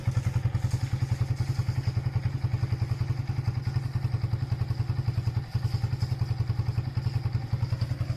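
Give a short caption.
Yamaha MT-15's single-cylinder engine through an aftermarket slip-on exhaust, idling steadily with a fast, even pulse.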